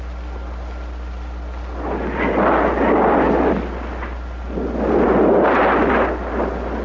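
Two rolls of thunder, each swelling up and dying away over a second or two, over a steady low hum.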